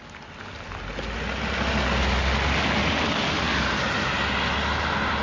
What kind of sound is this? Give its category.
Soundscapes > Urban